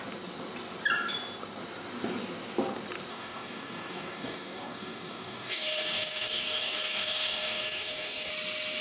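Surgical power drill running in one steady burst of about three and a half seconds, starting about five and a half seconds in and stopping abruptly, as it drives a Kirschner wire (K-wire) into the humerus to fix a lateral condylar fracture. A steady background hiss comes before it.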